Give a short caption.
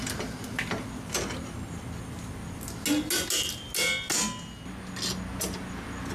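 Sharp metallic clicks and clinks, some briefly ringing, of a brake spring tool and a steel drum-brake shoe return spring scraping and snapping over the anchor pin.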